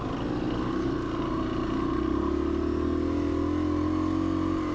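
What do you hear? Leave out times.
KTM enduro dirt bike engine running under load on a rough trail, its pitch rising and falling as the throttle is opened and eased off, with a few brief knocks from the bike over the ground.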